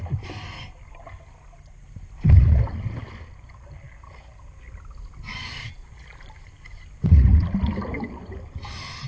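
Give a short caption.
A scuba diver breathing through a regulator, heard underwater: a short hiss on each inhalation.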